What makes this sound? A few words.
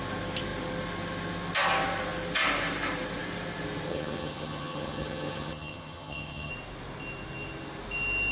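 reversing alarm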